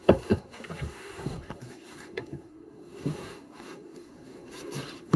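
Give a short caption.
Wooden beehive lid being set down over a feed-sack cover and handled with gloved hands.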